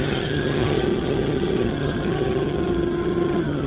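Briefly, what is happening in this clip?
Electric motor and propeller of a battery-powered RC airplane running in flight, a steady whine over heavy wind rumble, heard from a camera mounted on the plane.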